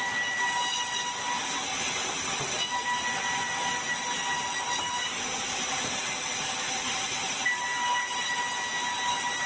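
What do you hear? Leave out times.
Large vertical bandsaw mill running with a steady loud hiss as it rips mahogany boards lengthwise.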